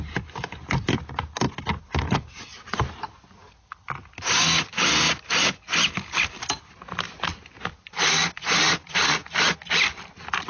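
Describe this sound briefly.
Power driver running in short bursts, driving the mounting screws of a replacement car blower motor back in. Before that, clicks and knocks as the motor is fitted into its housing.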